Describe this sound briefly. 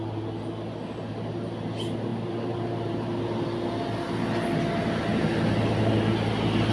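An engine running steadily with a low hum, growing gradually louder.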